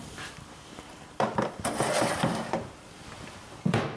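A wire rack or tray with pieces of chicken being handled and set into a countertop food dryer: clattering and scraping about one and a half seconds in, then one sharp knock just before the end.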